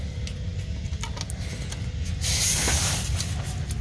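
Drip tubing being worked into a cut PVC pipe riser, with light handling clicks and a short hiss of air and spraying water a little over halfway through as air is blown through the tubing to push seeping water out of the pipe.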